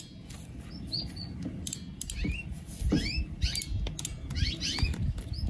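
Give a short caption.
Small birds chirping over and over, short falling chirps, with occasional sharp clicks and low handling noise from hands working a battery wire and a crimping tool.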